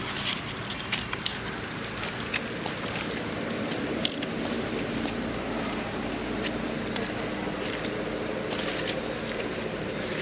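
Dry leaf litter crackling and clicking in scattered bursts, over a steady low hum; the clicks come more often near the end.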